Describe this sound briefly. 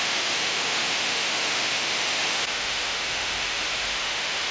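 Waterfall in full spring flow from snowmelt and heavy rain, water falling over rock ledges with a steady rushing.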